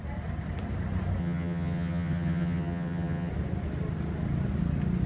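Street background noise with a steady low traffic rumble, cutting in suddenly just after the start.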